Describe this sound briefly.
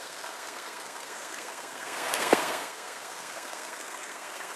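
Shallow rocky stream running over stones and a small cascade: a steady rush of water.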